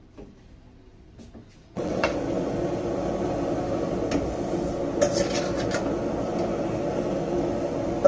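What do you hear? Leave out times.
Metal pots and utensils clinking and clattering on a gas stove, with a few sharp clinks.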